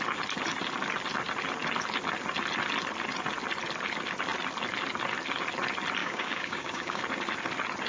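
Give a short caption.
Food sizzling and bubbling in a cooking pan: a steady, dense crackle of many small pops.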